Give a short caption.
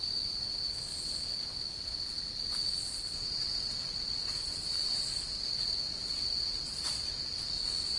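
A steady, high-pitched chorus of crickets.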